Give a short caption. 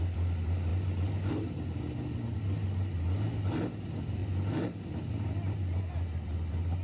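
Car engine revved repeatedly.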